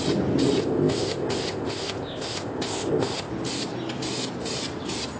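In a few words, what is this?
spray can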